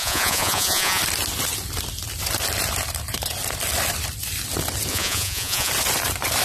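Dry fallen leaves crackling and rustling irregularly as someone moves through the leaf litter, with a few sharp clicks.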